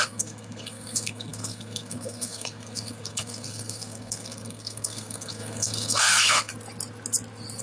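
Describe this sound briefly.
A fork mashing whole peeled canned tomatoes in a stainless steel skillet.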